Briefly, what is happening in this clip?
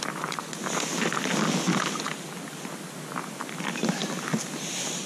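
A small freshly caught fish flapping on the ice, a quick run of light slaps and taps.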